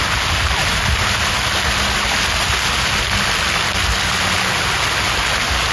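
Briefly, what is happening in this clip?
Pond fountain jet, its spray falling back onto the water as a steady splashing hiss, with a low fluctuating rumble underneath.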